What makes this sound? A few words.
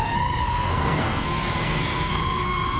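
drone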